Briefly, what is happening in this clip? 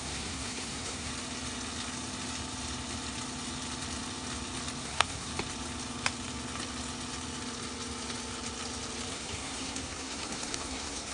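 Minced meat sizzling in a stainless steel saucepan over a gas flame.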